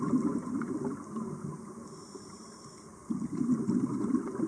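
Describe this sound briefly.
Scuba diver breathing through a regulator underwater.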